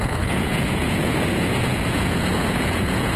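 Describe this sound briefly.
Freefall wind rushing over and buffeting the camera microphone, a loud steady rushing noise.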